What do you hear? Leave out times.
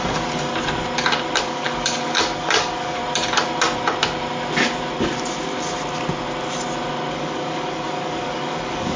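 A run of light clicks and clacks from hands handling parts around a tractor's engine bay, air cleaner and battery as the front grille screen is fitted back, over a steady background hum.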